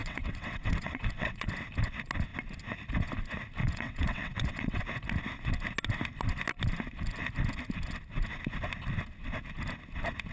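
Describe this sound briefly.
Footfalls of a person running downhill on a dirt trail, heard through a chest-mounted GoPro Hero 2 camera: a steady rhythm of thuds.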